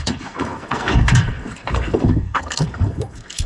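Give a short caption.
Gear being handled while a small table is set up on a boat: irregular knocks, clicks and light clatter.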